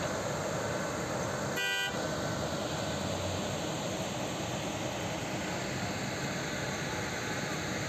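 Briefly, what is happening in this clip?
Steady road traffic noise.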